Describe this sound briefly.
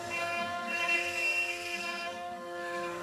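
CNC wood router's spindle motor running with a steady whine while the bit mills a curved cut in a wooden sheet.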